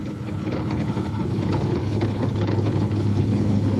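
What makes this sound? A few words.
vehicle engine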